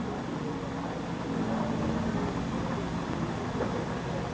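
Mother cat purring steadily and loudly right at the microphone while her newborn kittens nurse: a continuous, even rumble.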